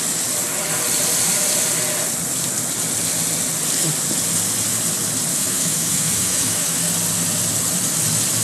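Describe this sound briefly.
Water sprayed from a hose onto a metal gas grill, splattering steadily.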